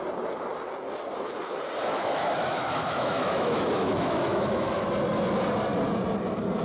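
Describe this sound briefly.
Fighter jet engine noise from low passes.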